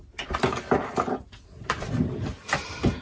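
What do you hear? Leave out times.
Hands handling craft materials: several sharp knocks and clicks with rustling as a roll of tape is picked up and a diamond-painting canvas is lifted out of its picture frame.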